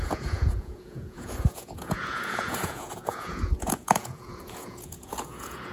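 Handmade paper box being handled and opened: paper sliding and rubbing against paper in soft hissy strokes, with light taps and a couple of sharp clicks about three and a half seconds in.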